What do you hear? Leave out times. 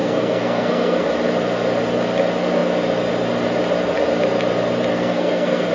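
Carpet-cleaning extraction machine running, a steady mechanical hum.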